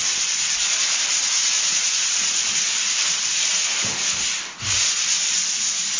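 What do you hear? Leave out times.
Fine-grit sanding sponge rubbed by hand over dried setting-type joint compound on a drywall repair: a steady scratchy hiss, light sanding to smooth the patched imperfections.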